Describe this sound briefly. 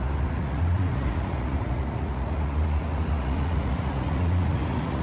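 Steady low rumble of urban street traffic, with no single sound standing out.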